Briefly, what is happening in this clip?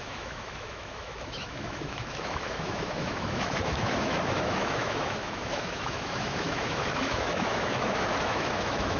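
Ocean surf.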